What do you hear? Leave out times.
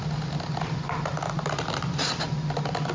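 Scissors cutting through a sheet of watercolor paper: a faint, irregular string of short snips and crinkles.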